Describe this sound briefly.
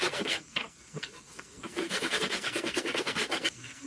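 Hand edge tool shaving a thin walnut rod: repeated scraping strokes along the wood.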